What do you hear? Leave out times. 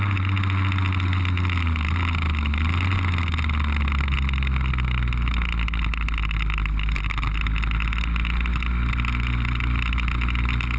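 Lambretta cut-down scooter's RB20 two-stroke engine running at speed, its note rising and falling with the throttle.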